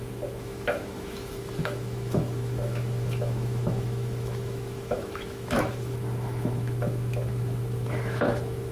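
Scattered light clicks and taps of kitchen tongs against a slow cooker's crock and the meat as lamb knuckles are moved about, about one a second, over a steady low hum.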